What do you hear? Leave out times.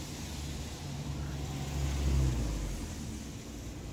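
Road traffic: a steady rush of passing vehicles.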